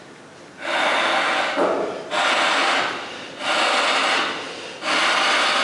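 A man blowing into the blowpipe of a gaita mirandesa (Mirandese bagpipe) to fill the bag: four long, breathy blows about every second and a half, with no pipe tone sounding.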